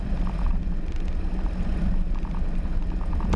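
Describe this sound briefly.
Cessna's piston engine and propeller running at low taxi power: a steady low drone with irregular short knocks.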